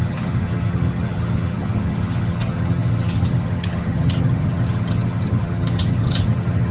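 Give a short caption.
A steady low hum runs throughout and is the loudest thing.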